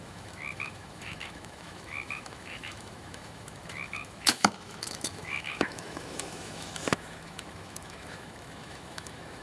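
Frogs calling in short two-note croaks, repeated every second or so. About four and a half seconds in comes one sharp crack, the loudest sound, from the compound bow's test shot at a clay pigeon on the foam target, with a fainter click a few seconds later.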